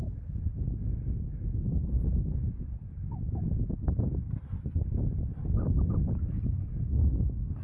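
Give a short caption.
Wind buffeting the camera microphone.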